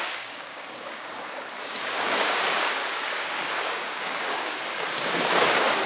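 Small waves washing onto a sandy shore, a soft hiss of surf that grows louder about two seconds in.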